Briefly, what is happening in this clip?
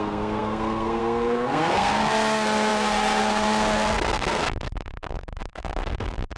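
Can-Am Maverick X3 Turbo R's turbocharged three-cylinder engine under way.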